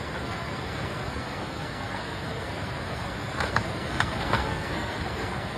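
Swollen floodwater of a fast river rushing steadily in a dense, even noise. A few short sharp clicks come about three and a half to four and a half seconds in, and the sound cuts off suddenly near the end.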